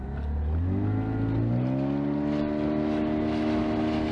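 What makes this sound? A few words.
outboard motor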